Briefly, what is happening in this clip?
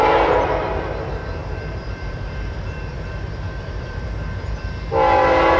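BNSF diesel freight train approaching with a steady low engine rumble, its locomotive horn sounding the grade-crossing signal: two long blasts, one short.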